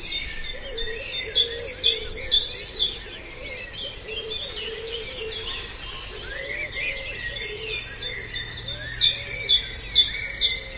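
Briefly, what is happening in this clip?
Several birds chirping and singing at once.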